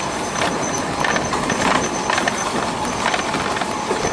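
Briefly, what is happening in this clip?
Vehicle driving over a rough, rutted dirt track.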